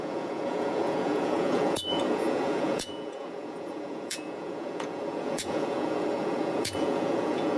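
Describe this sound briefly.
Blacksmith's hand hammer striking a red-hot steel bar on an anvil.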